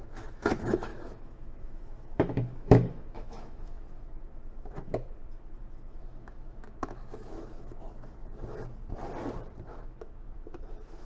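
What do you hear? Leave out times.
A folding knife slitting the tape and scraping along the seams of a cardboard box, with irregular scraping and rubbing and a few sharp knocks as the box is handled and opened.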